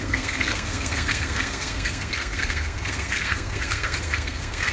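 Steady hiss of falling rain, with a low rumble of wind buffeting the microphone.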